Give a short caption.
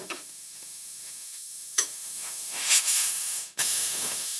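Handheld plasma cutter cutting steel plate: a steady, loud hiss of the arc and air jet that stops and restarts several times, with a few short bursts in between, as the torch is lifted and restarted along the cut.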